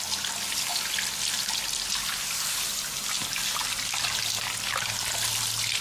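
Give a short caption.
Water from a backwash sink's handheld sprayer running steadily over a man's lathered, shaved head and splashing into the basin with scattered drips, as the lather is rinsed off.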